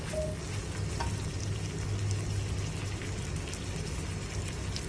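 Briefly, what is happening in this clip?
Beef slices frying and sizzling in curry spice paste in a stainless-steel wok while a slotted metal spatula stirs them, the beef being fried until tender.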